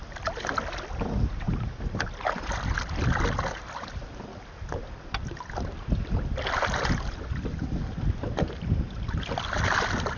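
Wind rumbling on the microphone over water sloshing against the boat and a landing net held at its side, with scattered light knocks and two louder splashes about six and a half and nine and a half seconds in.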